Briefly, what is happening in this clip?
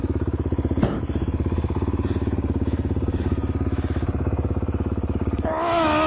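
Suzuki DR-Z400E dirt bike's single-cylinder four-stroke engine running continuously under the rider as he works through boggy mud.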